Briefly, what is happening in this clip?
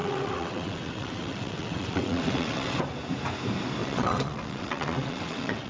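Paper guillotine cutter working.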